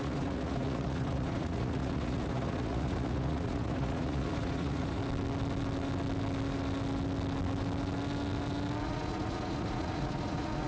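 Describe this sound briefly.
Electric motor and propeller of an FPV model plane running steadily under power, a hum with overtones over a rush of wind noise.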